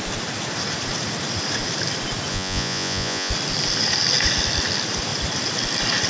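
Two mountain bikes passing one after the other on a dirt trail, the faint hiss and crunch of tyres on gravel swelling as each comes close.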